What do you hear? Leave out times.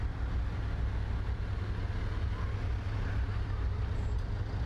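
Motor vehicles running in slow street traffic.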